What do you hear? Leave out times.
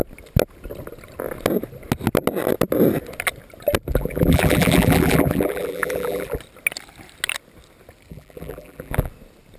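Scuba regulator breathing underwater.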